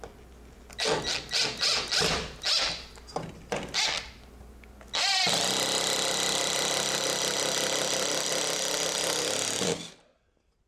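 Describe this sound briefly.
Light knocks and rattles as a wire-shelf support bracket is set against the wall.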